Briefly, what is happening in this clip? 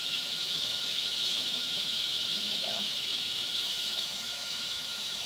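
Kitchen faucet running steadily, the water stream hissing as it pours over rinsing hands into a stainless steel sink. A thin steady whistle runs underneath.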